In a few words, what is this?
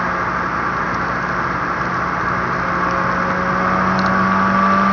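car engine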